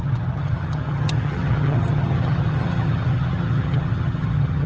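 A motor vehicle's engine running steadily while driving, a low even drone with road and air noise over it.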